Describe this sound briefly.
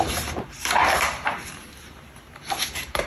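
Pages of a hardcover picture book being turned and handled.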